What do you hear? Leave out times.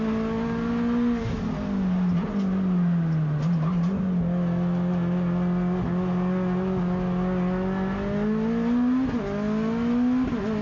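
Mitsubishi Lancer Evolution X's turbocharged 4B11 four-cylinder engine under hard racing use, heard onboard.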